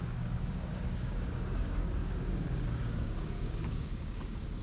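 Auto-rickshaw (tuk-tuk) engine running steadily close by.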